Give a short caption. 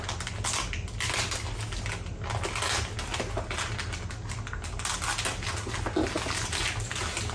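Clear plastic bags crinkling and rustling as they are handled, with scattered light clicks and taps from the small parts inside.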